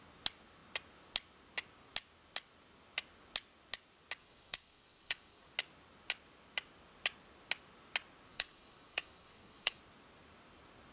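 A steel striker glancing down the edge of a piece of flint to throw sparks onto char cloth: about twenty sharp, ringing metallic clicks at roughly two a second, stopping about ten seconds in.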